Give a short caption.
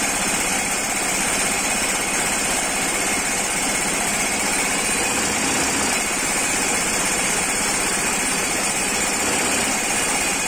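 Tractor-mounted hydraulic post driver hammering a steel crash-barrier post into the ground: a fast, continuous hammering over the tractor's running engine, steady throughout.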